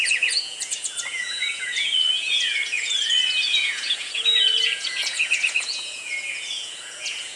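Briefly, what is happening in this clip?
Birds chirping and twittering in quick overlapping clusters of high calls that come and go in bursts, over a steady high-pitched drone.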